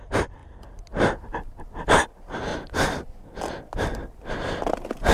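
A man breathing hard, with heavy breaths in and out about once a second. He is out of breath from struggling to push a heavy motorcycle up a steep, loose dirt climb.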